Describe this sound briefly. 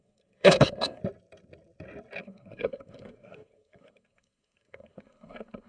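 Underwater sound picked up by a diver's camera: muffled rumbling and bubbling water.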